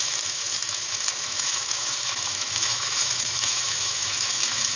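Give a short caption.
Sliced onions sizzling steadily in hot oil in a kadai, stirred now and then with a silicone spatula; the onions are being fried only lightly, not browned.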